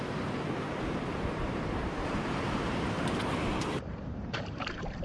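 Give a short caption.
Wind buffeting the microphone over sea surf.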